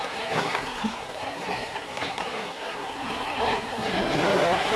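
Sea water rushing and splashing along a sailing yacht's hull as it moves through waves, with wind on the microphone; the rush swells about four seconds in.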